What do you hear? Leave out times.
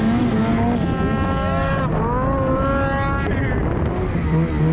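Ski-Doo snowmobile's two-stroke engine revving up and down continuously under throttle while riding through deep powder.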